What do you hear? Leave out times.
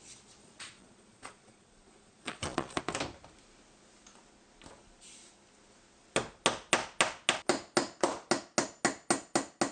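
Claw hammer driving a nail into baseboard molding: a few knocks.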